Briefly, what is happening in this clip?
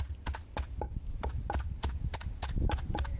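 Long wooden pestle pounding tamarind flowers and palm jaggery in a granite stone mortar.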